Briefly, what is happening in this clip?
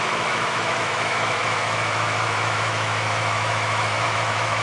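2006 Yamaha R6's inline-four engine idling steadily, an even hum that holds at a constant level with no revving.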